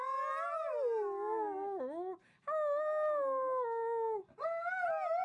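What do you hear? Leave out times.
A husky-type dog howling and 'singing' in long wavering notes that slide up and down in pitch.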